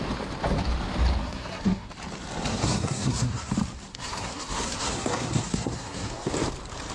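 Rummaging through dumpster contents: cardboard boxes, plastic bags and a plastic tote rustling, crunching and knocking as they are shifted by hand, in a dense, irregular crackle.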